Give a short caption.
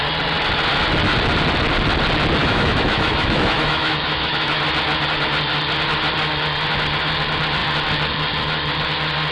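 Tricopter's three electric motors and propellers running in flight, a steady whine heard through the on-board camera's microphone.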